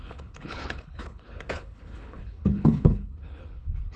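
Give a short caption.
Handling noise of a small action camera being moved about: scattered knocks and rustles.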